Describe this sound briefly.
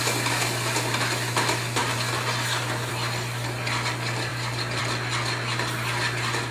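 Butter melting into a white wine and blueberry pan sauce, sizzling as the sauté pan is shaken and swirled on an electric coil burner, with small clatters of the pan against the coil.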